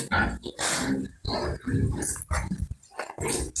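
Pigs grunting in a quick series of short, rough grunts, about two or three a second.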